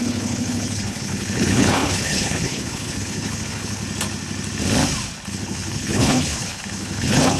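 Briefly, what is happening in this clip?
Kawasaki Eliminator 250V (VN250A) V-twin running through an aftermarket Supertrapp muffler.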